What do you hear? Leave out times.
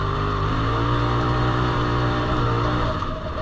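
Turbo Polaris RZR side-by-side driving off-road.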